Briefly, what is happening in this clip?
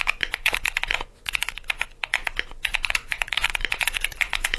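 Continuous typing on a GK68XS 65% wireless keyboard with Akko CS Blue tactile switches and Akko ASA keycaps. It is first in stock form, and later has PE foam and StP 5k damping added.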